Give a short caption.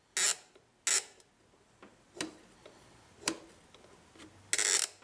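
Hand work on a fuel line's clear plastic tubing and clamp.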